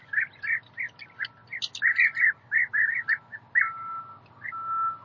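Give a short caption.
European bee-eaters calling.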